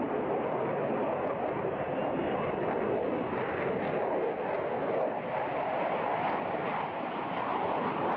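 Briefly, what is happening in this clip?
Twin-engine Sukhoi Su-35 fighter jet's turbofan engines at high power during a flying display: a continuous loud jet roar that swells and ebbs as the aircraft maneuvers.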